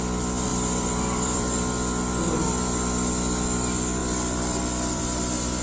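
A steady hum made of several fixed tones, with an even high hiss over it.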